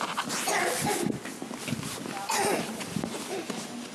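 A person's short cough-like burst about two and a half seconds in, among brief bits of voice and a couple of sharp knocks.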